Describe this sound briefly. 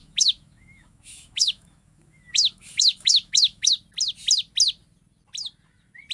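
A bar-winged prinia (ciblek) singing hard.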